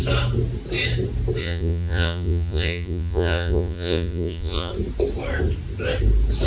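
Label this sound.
breathing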